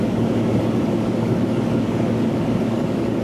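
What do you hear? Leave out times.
Cessna 185's piston engine and propeller running steadily at constant power, heard from inside the cabin as a loud, even drone with no change in pitch.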